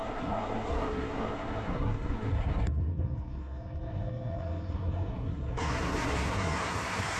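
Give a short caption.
Highway traffic noise from alongside heavy multi-axle trucks: steady tire noise on concrete with engine rumble and a humming tire whine. The sound changes abruptly several times as one clip cuts to the next.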